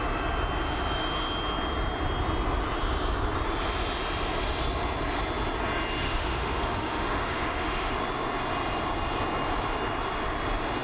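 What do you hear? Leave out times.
Boeing 737-200's twin Pratt & Whitney JT8D low-bypass turbofans running at taxi power: a steady low rumble under several high whining tones that drift slightly in pitch as the jet taxis and turns past.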